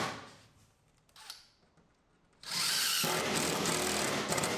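Power drill running into a wooden board in two bursts: one ends about a quarter second in, and the next starts about two and a half seconds in and stops near the end.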